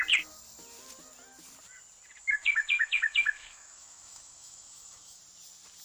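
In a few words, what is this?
bird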